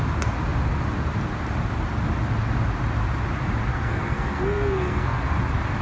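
A steady low rumble, with a single short, low-pitched call that dips slightly about four and a half seconds in.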